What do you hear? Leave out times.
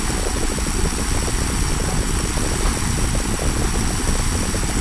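Steady electrical hum and hiss with no distinct events: the noise floor of a transfer of silent 8mm home-movie film.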